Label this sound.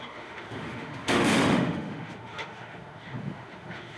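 air cannon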